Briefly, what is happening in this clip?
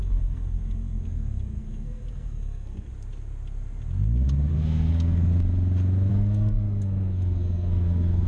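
Subaru Crosstrek's flat-four boxer engine, heard through a Nameless Performance 5-inch aftermarket muffler from inside the cabin while driving.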